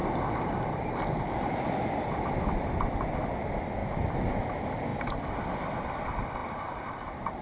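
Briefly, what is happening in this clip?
Sea surf breaking and washing over rocks, with wind rumbling on the microphone.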